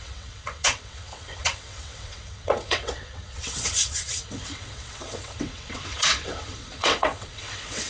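Glasses being set down on a wooden table: a handful of sharp knocks and clinks, the loudest two close together near the end, over a low steady hum.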